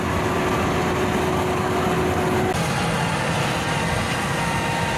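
Rice combine harvesters running steadily while cutting rice: a continuous engine and machinery drone with a constant whine. About halfway in, the sound changes abruptly to a second, closer combine with a higher whine.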